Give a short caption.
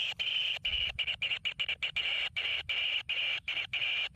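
Kingfisher nestling giving a continuous high-pitched buzzing begging call, broken by many brief gaps.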